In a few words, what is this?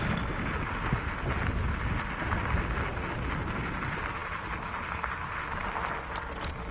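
bicycle tyres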